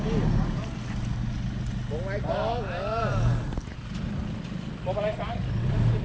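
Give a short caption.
Pickup truck engine running under load as it crawls up a steep dirt gully.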